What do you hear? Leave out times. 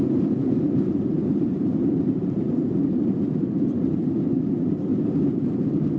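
Steady low drone of an Airbus A321's engines and airflow, heard from inside the passenger cabin during the climb after take-off.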